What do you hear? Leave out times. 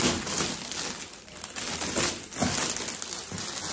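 Metallic foil gift wrap being crinkled and pulled off a cardboard parcel by hand, an irregular crackling rustle with several sudden loud bursts.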